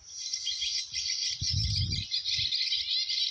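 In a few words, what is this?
bird call playback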